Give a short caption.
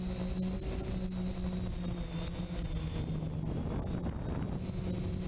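Quadcopter's electric motors and propellers droning with a steady hum, heard from the onboard camera.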